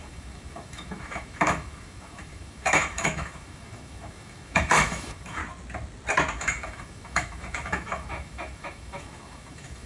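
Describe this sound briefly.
Three-prong metal transfer tool clicking against the latch needles of a knitting machine's needle bed as stitches are lifted and moved by hand.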